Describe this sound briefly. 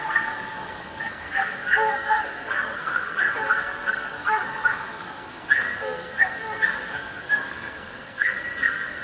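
Deer-hunting hounds baying on a run.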